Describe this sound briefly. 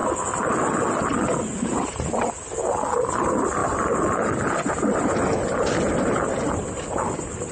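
A Onewheel electric board riding over a dirt trail: the hub motor's whine shifts up and down with speed, with scattered knocks from the tyre over bumps. A steady high-pitched insect buzz runs underneath.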